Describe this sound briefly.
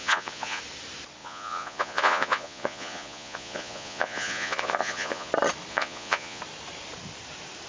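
A cleaver dicing a white radish on a wooden cutting board.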